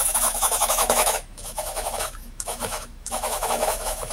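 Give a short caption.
Pencil shading on sketchbook paper: long stretches of scratchy back-and-forth strokes, broken by pauses.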